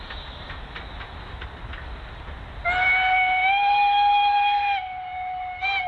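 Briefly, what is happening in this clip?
Steam locomotive whistle.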